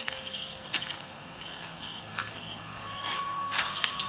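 Crickets and other night insects chirring steadily in a high, pulsing trill, with a few light taps. A steady tone joins about three seconds in.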